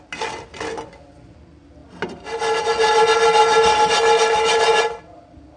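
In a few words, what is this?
frying pan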